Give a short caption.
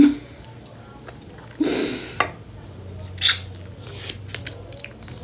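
A person biting and chewing chicken eaten by hand, with a few short wet mouth noises.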